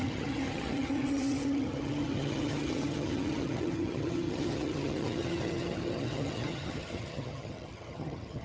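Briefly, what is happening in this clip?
Seibu 10000 series "Red Arrow Classic" limited express train pulling out of the station, its traction motors whining and rising slowly in pitch as it accelerates over the rumble of its wheels.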